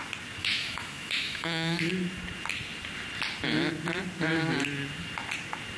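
Sharp snaps or clicks, about one a second and unevenly spaced, between three short held wordless vocal notes.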